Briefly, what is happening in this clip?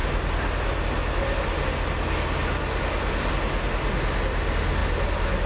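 Pair of Class 387 Electrostar electric multiple units approaching and running in alongside the platform: a steady rumble and hiss of wheels on rail and traction equipment.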